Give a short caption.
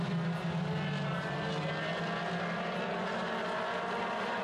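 Several mini stock race cars lapping a short oval at once, their engines running loud and steady, with overlapping tones rising and falling in pitch as the cars speed up and slow down around the track.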